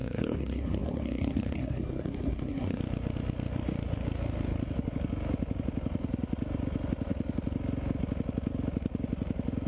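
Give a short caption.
Dirt bike engine running hard while riding a motocross track, heard from the rider's helmet camera.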